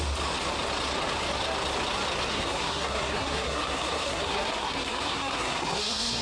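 Heavy truck's diesel engine running steadily: a deep, even rumble.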